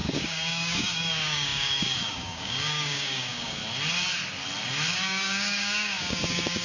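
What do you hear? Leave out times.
Gas chainsaw revving and cutting into the trunk of a large tree, its engine pitch rising and falling as the chain loads up in the cut.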